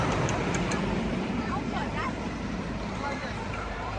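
Wooden roller coaster train rumbling along its track, the rumble slowly fading, with a few voices heard around two seconds in.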